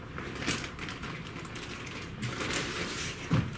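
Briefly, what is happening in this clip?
Thin clear plastic bag rustling and crinkling as a laptop is pulled out of it, with a few light knocks.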